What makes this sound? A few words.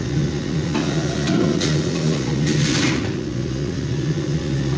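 hum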